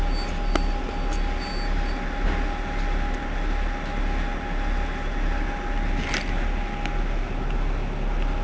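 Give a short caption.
Irisbus Citelis 18 articulated city bus standing with its engine idling.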